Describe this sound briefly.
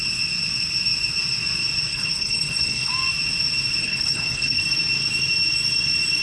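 Insects giving a steady high-pitched drone over a low outdoor rumble.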